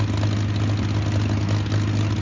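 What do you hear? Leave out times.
Rolls-Royce Merlin V12 aero engine running steadily on a ground test stand, driving its propeller, with a deep even note.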